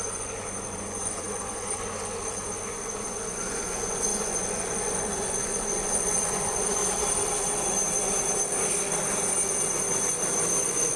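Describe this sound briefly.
A helicopter flying low overhead.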